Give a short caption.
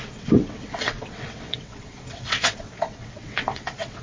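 A German Shepherd biting and tugging at loose wallpaper, its teeth scraping and catching on the paper in short, irregular clicks and scratches.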